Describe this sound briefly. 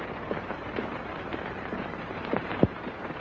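Crackling surface noise of an old optical film soundtrack, with irregular sharp pops.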